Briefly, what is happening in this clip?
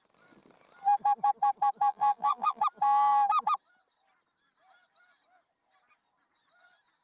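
Geese honking: five loud bursts of rapid, evenly repeated honks, the last very short, with the fainter scattered calling of a flock of snow and Ross's geese in the gaps.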